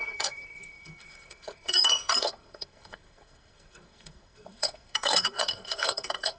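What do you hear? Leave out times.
Metal tools clinking and tapping against metal parts in an excavator engine bay, in scattered single knocks and quick clusters.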